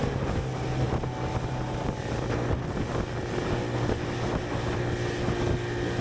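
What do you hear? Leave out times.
Two-stroke Mercury outboard pushing a small aluminium boat at speed.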